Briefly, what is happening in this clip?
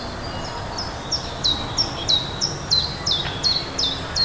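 Forest songbirds singing.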